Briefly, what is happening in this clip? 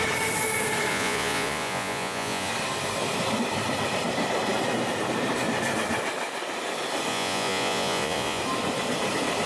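A long freight train of container wagons hauled by an EF510 electric locomotive passes through a station without stopping: a continuous loud rumble and clatter of wagon wheels on the rails, with occasional sharp clicks.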